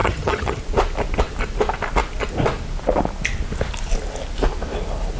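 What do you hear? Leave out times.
Close-miked chewing and biting of soft onion omelette.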